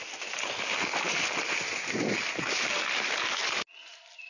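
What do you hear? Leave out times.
Rustling and brushing of leaves and branches against the camera and microphone, with scattered knocks, as someone runs through forest undergrowth.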